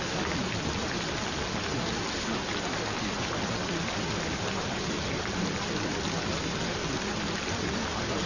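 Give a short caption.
Steady rain falling, an even patter of many drops with no breaks.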